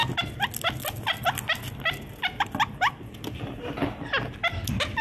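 Rose-ringed parakeets chirping in a rapid, even series of short rising squeaks, about four a second, each with a sharp click at its start.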